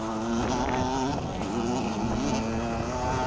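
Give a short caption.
4x4 engine revving under load, its pitch rising and falling, during the recovery of a Toyota Hilux pickup stuck in a water-filled sand pit.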